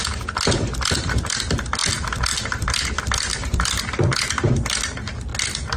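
Ratcheting hand screwdriver clicking in an uneven run of sharp clicks, about three a second, as #8 screws are driven to fix the frame onto an LED headlight.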